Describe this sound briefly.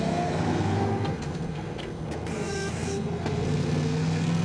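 Chevrolet 283 V8 with a four-barrel Edelbrock carburettor accelerating a 1962 Chevy C10 pickup away from a start, heard from inside the cab.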